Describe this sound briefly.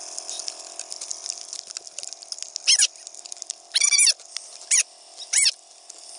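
ATV engine idling steadily under a wet hiss.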